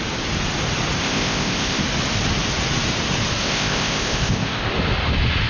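Loud, steady rush of a tall waterfall crashing down, heard from close up near its base.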